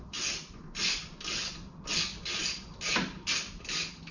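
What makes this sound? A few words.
ratchet wrench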